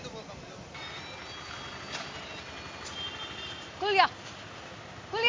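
Steady traffic and forecourt background noise, with two short voice calls cutting in, one about three and a half seconds in and one near the end.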